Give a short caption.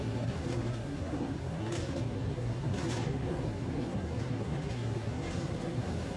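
1977 KONE inclined elevator car climbing its inclined track: a steady low running noise with scattered sharp clicks and clacks as it travels.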